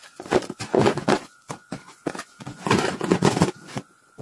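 Packaging being handled by hand, in a string of irregular short rustles and crinkles with brief pauses between them.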